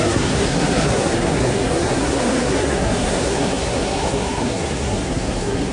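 Hurricane-driven ocean surf washing in, a steady rushing wash, with wind rumbling on the microphone.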